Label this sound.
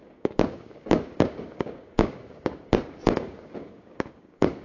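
fireworks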